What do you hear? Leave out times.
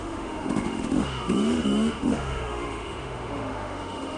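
Two-stroke dirt bike engine heard from the rider's own bike, revving up and down with the throttle as it rides singletrack.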